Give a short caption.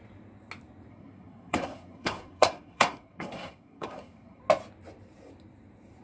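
Wooden spatula knocking and scraping against a frying pan and a small bowl as scrambled egg is scooped out.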